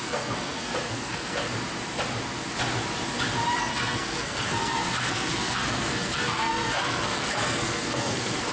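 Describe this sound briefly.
Corrugated-board flexo printing machine running in production.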